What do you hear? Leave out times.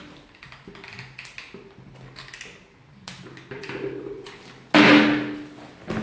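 Fabric being handled, folded and laid over an upholstered chair seat on a table.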